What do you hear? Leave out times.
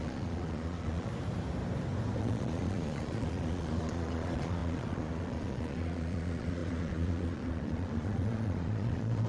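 Freight train rolling away into the distance.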